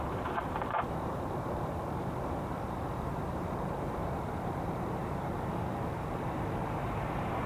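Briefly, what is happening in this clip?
Distant CSX freight train approaching, a steady noise slowly growing louder as it comes closer.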